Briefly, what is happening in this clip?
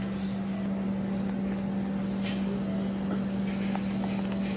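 Steady low hum at one pitch, with a few faint clicks and knocks.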